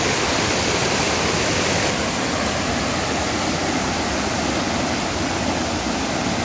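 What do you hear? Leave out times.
Mountain stream rushing and splashing over granite boulders and small cascades: a steady, even rush of water that shifts slightly in tone a few times.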